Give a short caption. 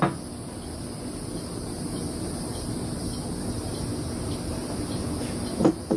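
A steady, high-pitched evening insect chorus, with a few sharp clinks of glassware being knocked together or set down on a tabletop.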